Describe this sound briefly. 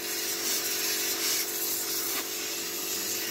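Compressed air hissing from an old Soviet blow gun, blowing dust out of an open welding machine.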